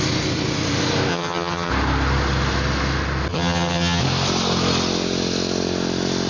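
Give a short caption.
Motorcycle engines as the bikes pass through a tight bend one after another, each engine's pitch rising and falling as it revs and accelerates out of the corner.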